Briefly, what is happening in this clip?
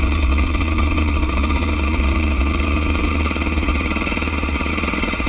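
KTM 200 two-stroke dirt bike engine running at a steady cruise, with wind buffeting the mount-mounted microphone.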